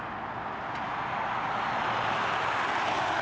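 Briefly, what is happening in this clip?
Highway traffic passing close by: tyre and engine noise from cars and vans, swelling and fading as each vehicle goes past, about three swells in all.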